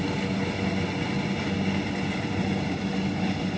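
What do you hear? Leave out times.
Kubota combine harvester's diesel engine running steadily under load as it cuts rice, slowly growing quieter as the machine moves away.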